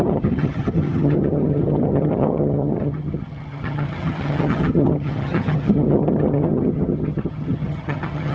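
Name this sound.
wind noise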